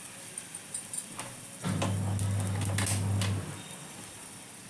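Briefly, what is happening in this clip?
Chopped green chillies frying in hot oil in a kadhai.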